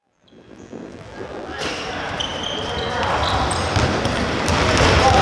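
Several basketballs bouncing on a court amid the chatter of many voices, fading in from silence and growing steadily louder.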